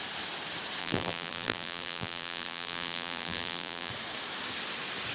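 Steady hiss of rain falling, with a few short, sharp clicks in the first two seconds.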